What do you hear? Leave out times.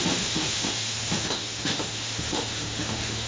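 Chicken, onion and green peppers sizzling in a hot iron wok while a metal spatula scrapes and clinks against the pan in quick, irregular strokes as the stir-fry is tossed. A steady low hum runs underneath.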